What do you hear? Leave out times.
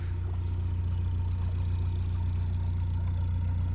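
Narrowboat's diesel engine running at a slow, steady pace as the boat passes close by: a steady low hum that grows a little louder.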